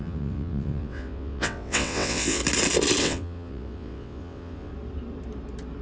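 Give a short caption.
Carbon arc from a battery's carbon rod, held in a stick-welding electrode holder, striking on thin aluminium beer cans.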